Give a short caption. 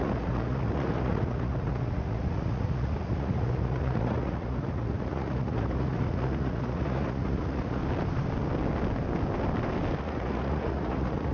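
Heavy wind rush on a motorcycle-mounted microphone at riding speed, over the steady low hum of a Kawasaki ZX-14 inline-four engine.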